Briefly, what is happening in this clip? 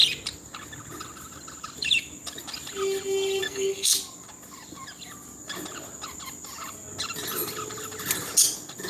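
Pet lovebirds chirping.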